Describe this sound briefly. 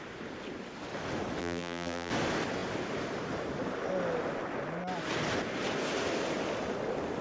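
Wind buffeting the microphone over rushing ocean surf and breaking waves, swelling and easing in surges.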